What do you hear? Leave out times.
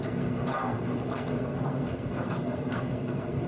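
Scattered light clicks and taps of metal roller hardware being fitted by hand to a sliding glass shower door panel.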